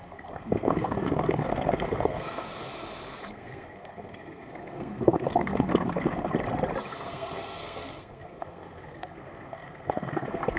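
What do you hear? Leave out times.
Scuba diver breathing through a regulator underwater.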